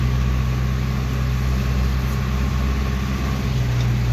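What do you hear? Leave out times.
Car engine and road noise heard from inside the cabin as the car drives slowly through a flooded street.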